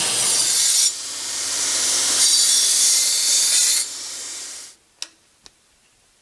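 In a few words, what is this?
milling machine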